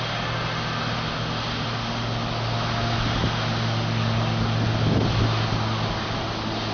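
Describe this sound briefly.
Pilatus PC-12/47 single-engine turboprop on its takeoff roll and lift-off, heard from a distance: a steady propeller hum over a hiss of airport noise.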